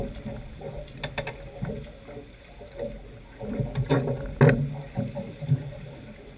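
A small hooked fish being swung aboard and flapping on a boat's deck: scattered light knocks and thumps, with one sharp, loud bang about four and a half seconds in, over a faint steady hum.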